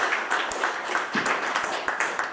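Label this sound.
applause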